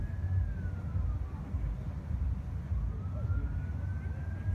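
A siren wailing slowly up and down, each rise lasting about two seconds before falling away, heard twice over a louder, steady low rumble.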